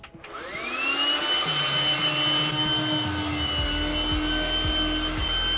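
Bort BSS-36-Li cordless window vacuum switching on: its motor spins up with a rising whine and settles into a steady high whine. From about halfway in, a low rumble with regular soft knocks joins as the nozzle is drawn over the wet glass, sucking up the washing liquid.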